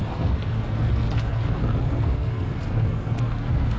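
Steady low rumble on a small open motorboat: the engine running, with wind buffeting the microphone, and a few faint ticks of handling over it.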